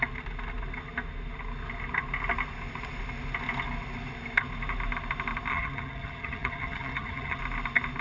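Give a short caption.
Wind rushing over the microphone of a camera mounted on a hang glider's wing in flight: a steady roar of airflow with frequent short crackles of buffeting.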